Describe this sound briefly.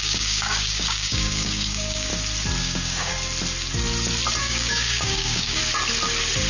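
Chopped onions sizzling in hot oil in a steel wok, stirred so that the spatula scrapes and clicks against the pan now and then.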